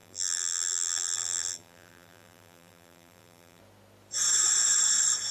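Breathing through a scuba regulator fitted to a Dräger full-face mask: two long hissing breaths, each about a second and a half, about four seconds apart. A faint steady hum lies underneath.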